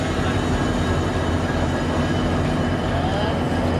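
Diesel locomotive engines idling close by with a steady low drone: WDG4 banker locomotives, whose EMD two-stroke V16 engines run at idle while the coupling is made.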